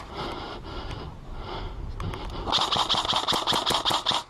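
Airsoft electric rifle firing a rapid string of shots, about ten a second, for nearly two seconds starting a little past halfway; before that only low background noise.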